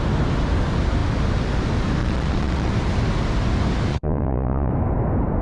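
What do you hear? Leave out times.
Loud, steady roar of water crashing down close by at the Bridal Veil Falls.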